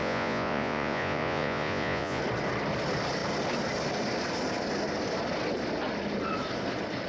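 Freight train running by at close range: a loud, steady noise of the locomotive and wagons on the track.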